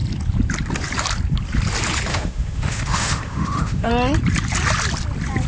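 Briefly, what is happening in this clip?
Wind buffeting the microphone on a paddled kayak, with intermittent splashes of water from the paddle strokes.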